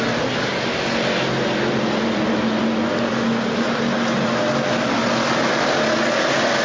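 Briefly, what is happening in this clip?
NASCAR Cup Series stock cars' V8 engines running at race speed around the oval, several at once, their pitch slowly rising and falling as they pass.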